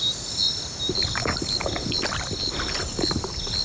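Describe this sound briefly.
Night insects calling.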